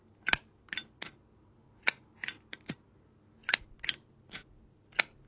Sound effects > Other mechanisms, engines, machines
Lighter Zippo
opening and striking a classic zippo lighter
click, lighter, spark, cigarette, metallic, ignition, flame, zippo, smoking